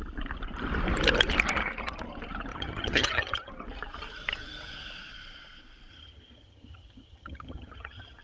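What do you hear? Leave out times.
Scuba diver breathing through a regulator underwater.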